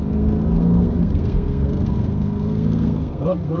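Car engine and road noise heard inside the cabin while driving: a steady engine hum over a low rumble, a little stronger in the first second. A man's voice starts near the end.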